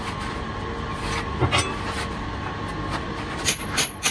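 Sharp metal clinks and knocks from hand tools being handled against the lathe: two about one and a half seconds in, then a quick run of them near the end. Under them is a steady machine hum.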